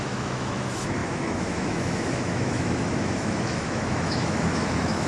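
Steady background noise: a constant, even rush with a faint low hum underneath.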